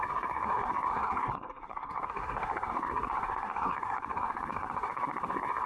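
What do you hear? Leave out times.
Muffled, steady rushing water noise picked up by a submerged camera.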